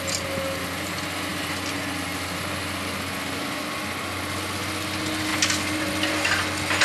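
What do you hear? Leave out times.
Komatsu crawler excavator's diesel engine working under load, a steady drone with a hydraulic whine that swells and fades as the boom and bucket move. The steel bucket scrapes and knocks through rock and soil with scattered clanks and clattering stones.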